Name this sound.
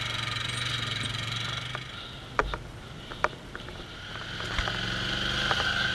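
ATV engine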